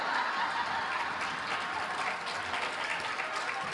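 Large audience applauding and laughing at a punchline, a dense steady wash of clapping.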